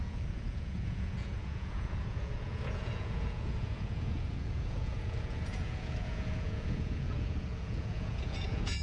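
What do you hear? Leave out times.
John Deere 6215R tractor's 6.8-litre six-cylinder diesel engine running steadily under load, pulling a Kuhn six-furrow reversible plough.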